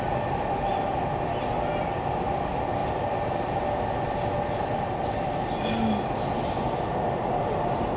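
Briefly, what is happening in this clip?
Kawasaki Heavy Industries C151 metro train running on the line, heard from inside the carriage: a steady low rumble of wheels on track with scattered light clicks.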